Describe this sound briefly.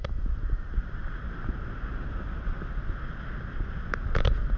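Wind rushing over a GoPro Hero 3's microphone in paragliding flight: a steady low buffeting rumble with a higher hiss that swells and fades several times, and a few scattered sharp knocks.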